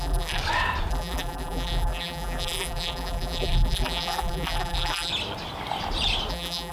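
Close-up eating sounds of a man chewing boiled blood cockles in seafood dipping sauce, with several sharp clicks of a metal spoon against the cockle shells and the metal tray as he scoops. A bird chirps in the background.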